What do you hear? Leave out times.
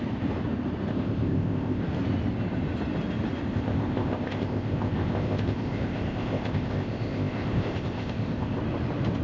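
Norfolk Southern double-stack intermodal freight train rolling past, its well cars' steel wheels rumbling and clattering steadily along the rails.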